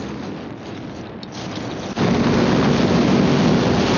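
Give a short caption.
Inline-four sportbike engine heard from the rider's seat, its pitch climbing and dropping back repeatedly as the throttle is worked through the gears, with wind rushing over the microphone.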